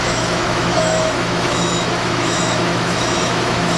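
Steady low hum of a parked train carriage's onboard equipment, with faint short high-pitched beeps repeating about every half second.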